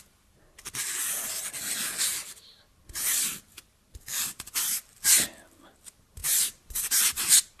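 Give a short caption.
Fingertips rubbing and scratching a foam sponge close to a microphone, in many short stop-start strokes of hissy friction noise with brief quiet gaps between them.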